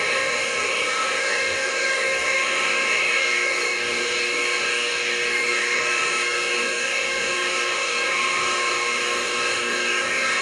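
Two-post vehicle lift's electric hydraulic pump motor switching on suddenly and running with a steady, even hum as it raises a pickup truck.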